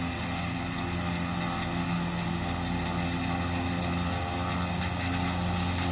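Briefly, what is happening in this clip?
250 hp New Holland 1900 self-propelled forage harvester running steadily under load as it picks up and chops windrowed hay, with a truck's engine running alongside.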